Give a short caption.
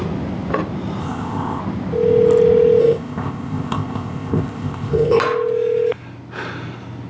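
Telephone ringback tone heard through a phone's earpiece while a call rings out unanswered.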